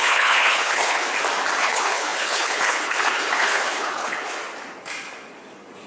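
Audience applauding, then dying away near the end with a last stray clap.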